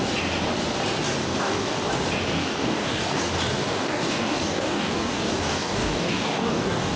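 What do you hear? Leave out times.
Carrot packing-line machinery running steadily: a continuous mechanical rattle with a low hum and light clatter.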